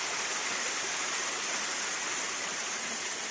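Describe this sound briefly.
Small artificial waterfall splashing over rocks.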